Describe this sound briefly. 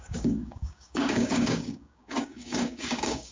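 Floor tiling work: wet mortar scooped and scraped in a plastic bucket and ceramic tiles handled and set down, giving irregular scrapes and knocks with short pauses between.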